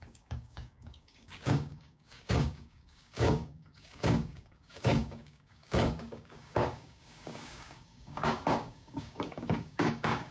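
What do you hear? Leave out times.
Kitchen knife slicing lettuce on a plastic cutting board.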